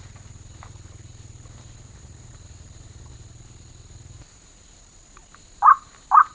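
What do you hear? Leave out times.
White-breasted waterhen calling.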